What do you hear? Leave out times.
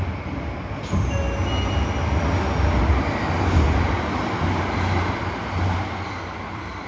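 Running noise of a Yokohama Municipal Subway 3000S car heard from inside the car: a heavy low rumble from the wheels and running gear.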